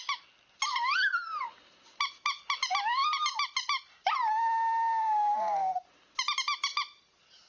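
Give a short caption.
Chihuahua howling several times, each howl a drawn-out wavering note that glides in pitch. Between and over the howls a squeaky plush toy is squeezed in many short bursts of rapid squeaks, the loudest sound.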